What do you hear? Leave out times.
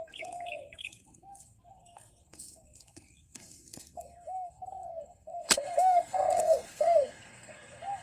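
A wild dove cooing, a series of short arched coos in two bouts.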